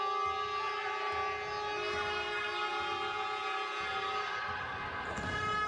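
Several held horn tones at different pitches, overlapping and shifting every second or two, over thuds of a basketball bouncing on the wooden court.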